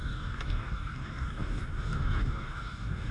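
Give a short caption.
Wind buffeting the microphone over the steady rush and splash of river water against a moving kayak's bow.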